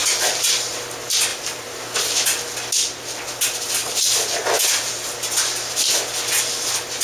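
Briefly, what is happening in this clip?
Kitchen knife cutting soft sweet-roll dough into pieces on a cutting board.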